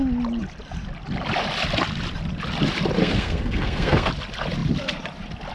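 A man's loud "woo" falling in pitch at the start, then bare feet splashing and sloshing through shallow lake water as he wades out up a concrete boat ramp, with wind rumbling on the microphone.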